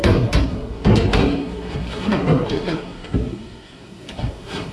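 Sheet-metal trunk dropout panel being worked into place in the car's trunk, knocking and scraping against the body in a series of irregular clunks and taps. The loudest knocks come at the start and about a second in.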